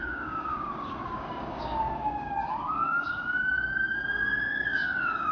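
An emergency vehicle's siren wailing in slow sweeps: its pitch falls for a couple of seconds, climbs again, and falls once more.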